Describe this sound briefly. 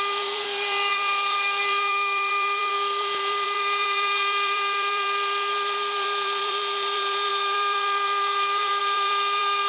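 A DeWalt compact router, serving as the spindle of a CNC machine, runs at a steady high whine while its bit carves select pine, with the rasp of the cut underneath. The pitch and level hold steady throughout.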